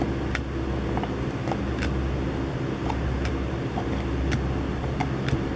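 Trading cards slid by hand one at a time off a stack, making short sharp clicks and ticks at about two a second, over a steady mechanical hum.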